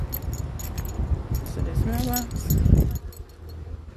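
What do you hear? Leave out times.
A bunch of keys jangling with the walker's steps.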